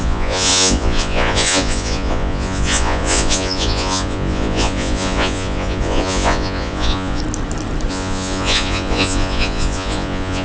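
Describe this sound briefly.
Close-miked eating of carbonara instant noodles.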